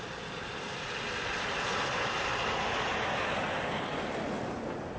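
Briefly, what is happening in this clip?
Diesel freight locomotives, a GE ET44AC leading a GE C44-9W, running as they pull a freight train slowly along.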